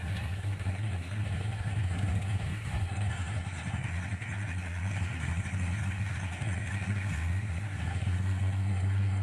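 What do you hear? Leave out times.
Classic Ford Mustang fastback's engine idling loudly and steadily.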